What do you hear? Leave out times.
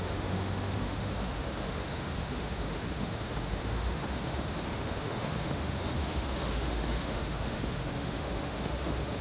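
Heavy rain pouring steadily onto a wet paved road, an even, unbroken hiss of drops.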